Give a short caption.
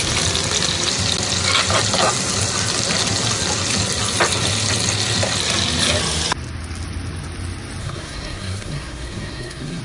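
Minced garlic sizzling in butter and oil in a nonstick frying pan, stirred with a spatula that clicks against the pan now and then.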